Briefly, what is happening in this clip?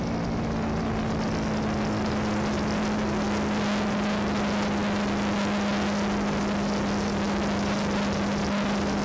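Kawasaki Ninja motorcycle's parallel-twin engine running at a steady cruising pitch, loud under a thick rush of wind and road noise.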